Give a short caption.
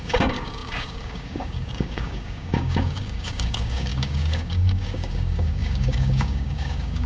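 Dwarf hamster scrabbling at a seed treat log for bits of seed: many small, irregular scratches and clicks.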